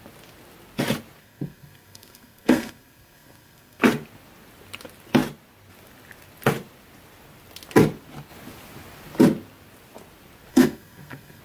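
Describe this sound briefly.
Hand squeezing a thick fluffy slime made of clear slime mixed with shaving foam.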